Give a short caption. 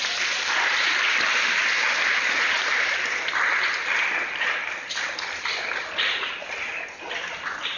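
Audience applauding.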